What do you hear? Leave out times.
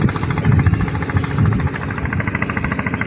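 A small fishing boat's engine running steadily, with a rapid, even pulse.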